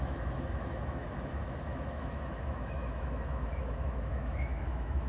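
Several Norfolk Southern diesel-electric freight locomotives passing close by, their engines giving a steady low rumble.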